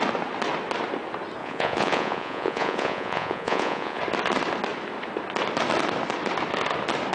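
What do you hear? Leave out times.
Fireworks display.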